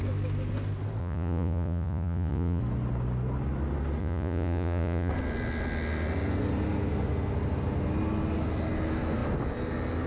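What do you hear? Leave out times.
Can-Am Maverick X3 side-by-side's turbocharged three-cylinder engine running as it drives, its pitch rising and falling with the throttle.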